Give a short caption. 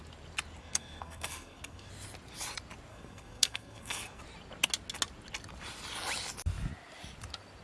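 Eating sounds of grilled frog and rice: irregular sharp clicks of chewing and mouth noises, with a few longer hissing sounds and spoons scraping on plates.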